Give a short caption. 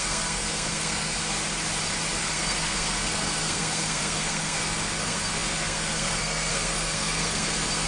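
John Deere S670 combine running steadily while harvesting wheat: a constant low engine drone with machinery hum, a few steady whining tones and an even high hiss.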